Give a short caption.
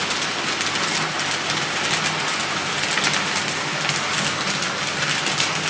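N-scale model steam locomotive of class 65 hauling passenger coaches.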